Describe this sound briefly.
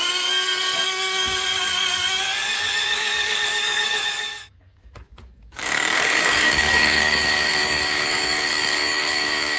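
Parkside PABH 20-Li B2 cordless hammer drill boring a 16 mm hole through a wooden block.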